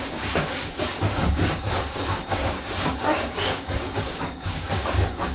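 Cloth wiping and rubbing over a leather sofa in repeated, uneven strokes.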